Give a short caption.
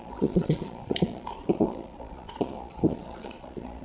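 Pages of a thick paperback book being leafed through in quick succession: short, irregular paper flicks and rustles as each page falls over.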